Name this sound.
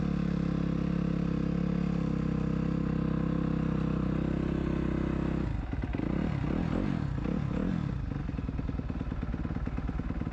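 UTV engine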